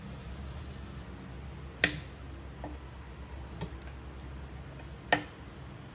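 A metal fork and spoon click sharply against a plate twice, with a few fainter ticks between, over a steady low rumble of wind from an electric fan blowing on the phone's microphone.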